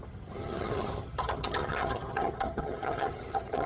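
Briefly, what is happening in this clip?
Sheet-metal exhaust manifold heat shield and its bolt rattling and clicking as they are worked by hand, while the bolt is being started in its thread.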